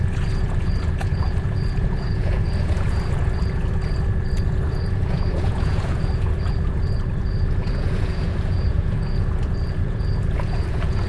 Lake shore, Kariba Lake, Sinazongwe, Zambia - last night before full-moon break...
last night of fishing before the moon change is always pretty busy...